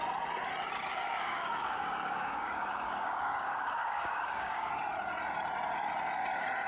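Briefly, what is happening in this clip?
Electric motor and gearbox whine of an RC Suzuki Jimny scale crawler.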